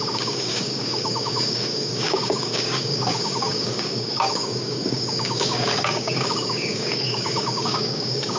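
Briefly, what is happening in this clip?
Steady high-pitched insect drone, like crickets, running throughout.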